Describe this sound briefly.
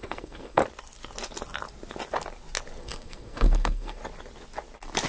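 Close-miked chewing of a mouthful of yoğurtlu tantuni, with wet mouth sounds and soft crunches.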